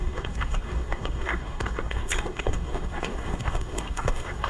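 Close-miked chewing and biting of french fries dipped in ketchup: a run of small, irregular wet clicks and soft crunches.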